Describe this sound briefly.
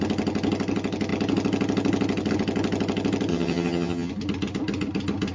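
Kawasaki VN800's V-twin running through open stainless steel Longshot exhaust pipes with no dB-killer baffles fitted, its revs rising and falling.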